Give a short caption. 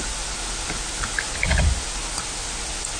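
A few faint, sharp clicks from working a computer's mouse and keyboard.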